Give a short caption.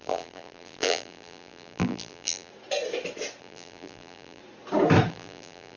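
Kitchen clatter from a cupboard door and items handled on the counter: a string of separate knocks and clunks.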